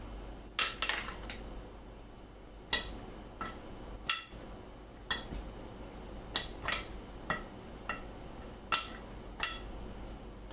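Metal spoons clinking against bowls and a dish while chicken pieces are tossed in flour: a dozen or so short ringing clinks at irregular intervals.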